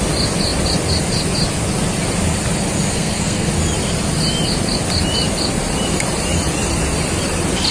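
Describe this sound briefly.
Rural garden ambience.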